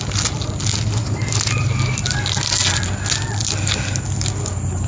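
Banana leaves crinkling and crunching in irregular crackles as a hand crams them into the open end of a green bamboo tube, plugging it shut as a stopper for bamboo-tube cooking.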